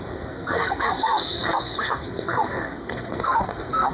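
Fennec fox giving a string of short, high whimpering calls, about seven in quick succession, then two more near the end.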